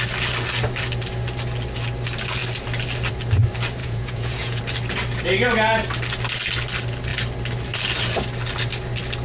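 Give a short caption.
Foil trading-card pack wrappers being torn open and cards shuffled by hand: a string of short crinkles and rustles.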